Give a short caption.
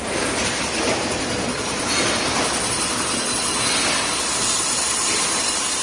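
Steady mechanical din of a wire mesh welding line running, a dense rushing hiss with no clear rhythm that swells briefly a few times.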